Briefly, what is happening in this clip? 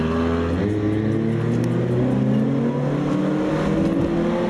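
Car engine under hard acceleration heard from inside the cabin.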